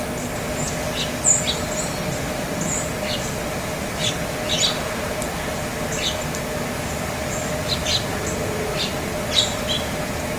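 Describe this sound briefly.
Small songbirds giving short, high chip calls at irregular intervals, over a faint steady hum.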